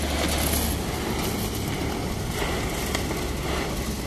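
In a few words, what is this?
pet food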